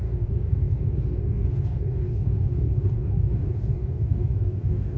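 Steady low rumble inside an airliner cabin as the plane moves on the ground, from the engines and the rolling aircraft, with a faint steady hum over it.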